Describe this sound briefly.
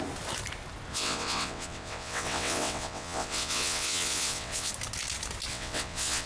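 Rustling and crinkling of clothing and a soft cooler bag being handled.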